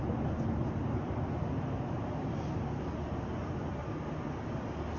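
Steady cabin noise inside a Boeing 737-800 in flight: the even rush of its CFM56-7B engines and the airflow, strongest at the low end.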